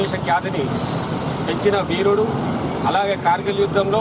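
A man speaking Telugu into a microphone, over low street traffic noise.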